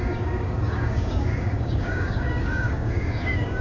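Birds calling outdoors, short calls scattered through, over a steady low rumble.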